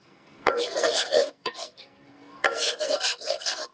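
Metal spoon scraping and clinking against a metal pot, stirring green curry paste as it fries in coconut cream that has split its oil. It comes in bouts about two seconds apart.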